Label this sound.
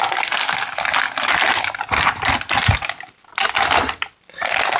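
plastic bag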